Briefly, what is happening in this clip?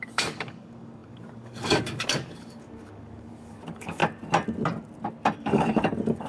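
Scrap steel pieces clanking and scraping against each other and a wire basket as they are dug through and lifted out.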